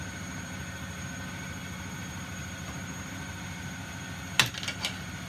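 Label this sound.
machine hum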